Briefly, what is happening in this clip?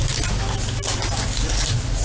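Foil wrapper of a Bowman Chrome baseball card pack being torn open and crinkled.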